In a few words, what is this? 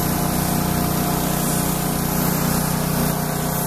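spray gun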